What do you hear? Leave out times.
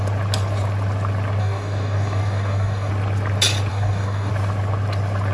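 Large stainless steel pot of fumbwa stew (greens with peanut butter) at a rolling boil, bubbling steadily.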